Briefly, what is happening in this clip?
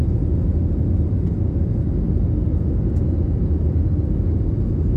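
Jet airliner cabin noise heard from a window seat: a steady low rumble of the engines and rushing air, unchanging throughout.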